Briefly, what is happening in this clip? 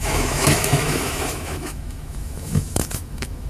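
Horned frog feeding on a strip of raw meat: soft rustling and crackling with a few sharp clicks and knocks.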